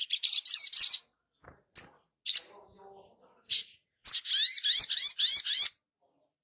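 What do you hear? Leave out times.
Olive-backed sunbird singing: sharp high chirps between two fast twittering phrases of quick rising notes.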